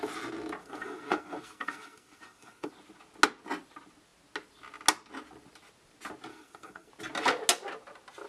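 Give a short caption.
Black plastic housing panels of a Philips automatic espresso machine being worked loose and lifted off by hand: irregular clicks, knocks and scraping of plastic on plastic.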